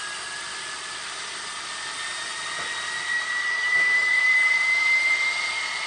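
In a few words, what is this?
steam locomotive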